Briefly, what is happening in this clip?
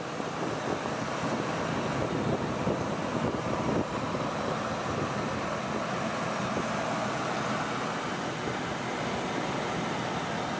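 A 1999 Ford F450 truck running, heard from inside the cab as a loud, steady rushing noise.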